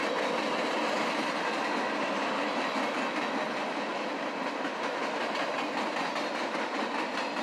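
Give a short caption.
Freight cars of a long passing train rolling by, with the steady rumble and clickety-clack of steel wheels over the rail.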